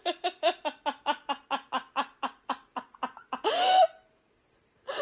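A person laughing in a fast run of short, even 'ha' bursts, about six a second, for about three and a half seconds. It ends in one longer, louder cry that falls in pitch.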